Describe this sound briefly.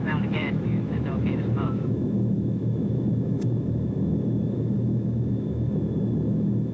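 A Convair B-36 Peacemaker's six radial piston engines and propellers passing by with a deep, multi-toned drone that falls in pitch as it goes past.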